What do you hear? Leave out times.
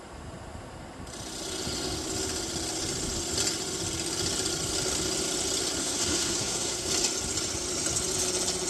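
Wood lathe turning a white pine bowl while a gouge cuts its outside: a steady hissing shear of wood shavings in two long cuts.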